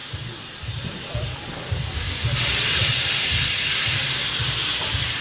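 Steam tank locomotive standing and hissing steam. The hiss grows louder about two and a half seconds in.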